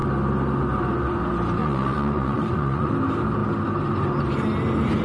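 Rally car's engine running steadily without revving, heard from inside the cabin.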